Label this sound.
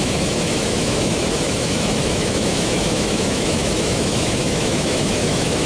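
rushing water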